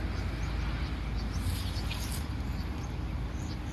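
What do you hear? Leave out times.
Outdoor field ambience: light rustling of dry grass and plants over a low steady rumble.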